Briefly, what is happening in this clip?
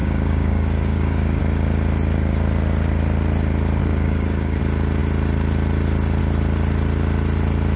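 Ducati Scrambler 1100's air-cooled L-twin running through a Termignoni exhaust, held at a steady cruising speed with no revving or gear changes.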